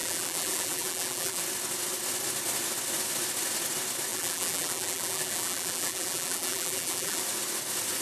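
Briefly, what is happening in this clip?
Colour sorting machine running steadily while gum arabic granules stream through it and pour from its chutes into trays. It makes a continuous dense hiss and rattle over a steady hum.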